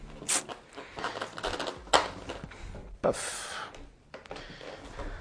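Rubber bands being stretched over a foam RC plane wing and hooked onto the fuselage, giving a few sharp snaps and some rustling handling noise.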